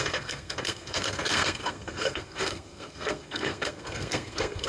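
Thin stainless steel parts of a folding wood-burning camp stove clicking and rattling as a section is clipped into the stove body at either side: a run of irregular light metal clicks and taps, the loudest about one and a half seconds in.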